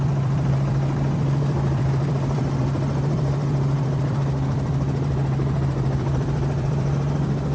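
Helicopter running steadily in flight, a constant low hum over a steady rush of noise.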